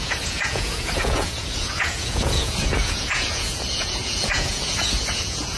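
Vultures pecking at the tough hide of a large rodent carcass: faint, scattered taps, about one every half second to second, over quiet ambience.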